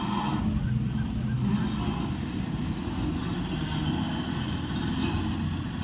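BharatBenz tipper truck's diesel engine running steadily, with faint, quick high chirps repeating about three times a second through the first few seconds.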